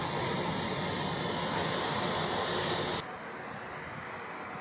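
Rolls-Royce Trent 700 turbofans of an Airbus A330-300 running on the ground: a steady hiss and whine with several held tones. About three seconds in the sound cuts abruptly to a quieter, duller engine noise.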